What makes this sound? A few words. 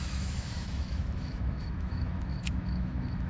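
cricket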